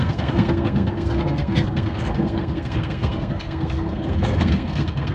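A moving vehicle's engine running steadily with road noise, heard from on board: a continuous low rumble with a steady humming tone over it.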